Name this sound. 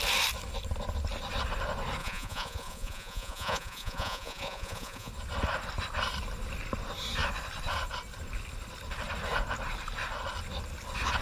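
breathing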